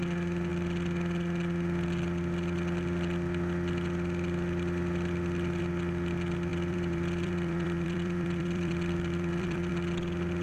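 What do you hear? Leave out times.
Bajaj Pulsar motorcycle's single-cylinder engine running at a steady cruising speed, heard from a camera on the front of the bike, with wind and road rush.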